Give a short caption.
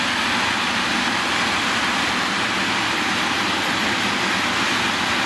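Container freight train, hauled by a Class 185 electric locomotive, passing close by: steady rolling noise of its wheels on the rails as the long string of container wagons goes past.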